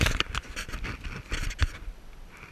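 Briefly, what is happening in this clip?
Handling noise from a body-worn GoPro: irregular rubbing, scraping and knocks, as fingers and an arm brush against the camera.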